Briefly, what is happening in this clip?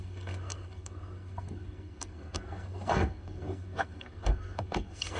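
Tools being handled: scattered clicks and short knocks.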